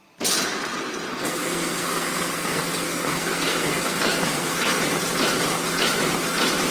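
Stahl T50 buckle-plate paper folding machine running: a dense mechanical clatter that comes in suddenly about half a second in. A steady hum joins about a second later, and from the middle there are regular clicks about twice a second as sheets feed through the folds.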